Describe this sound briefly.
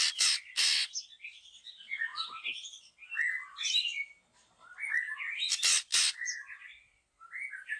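White-rumped shama singing in full voice.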